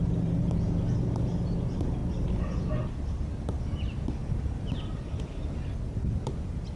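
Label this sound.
football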